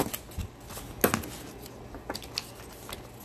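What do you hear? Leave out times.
Scissors cutting through paper: a long run of irregular snips with short pauses between them.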